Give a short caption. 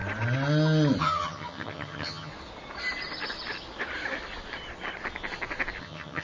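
Farmyard animal sounds: poultry calling.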